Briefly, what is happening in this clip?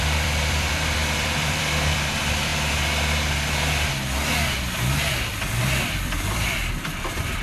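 Land Rover Series 109 station wagon's petrol engine running steadily under way, heard from inside the cab.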